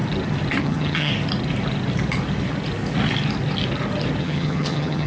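Eating by hand: a puffy bhatura torn apart and fingers scooping wet chole (chickpea curry), giving scattered small crackles and wet clicks over a steady low hum.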